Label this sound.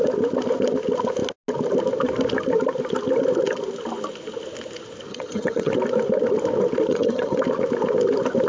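water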